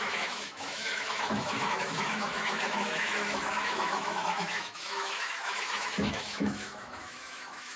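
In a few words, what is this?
RC boat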